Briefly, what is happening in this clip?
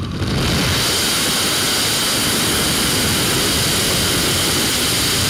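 Wind rush and engine noise of a flexwing microlight in flight on approach, loud on the camera microphone.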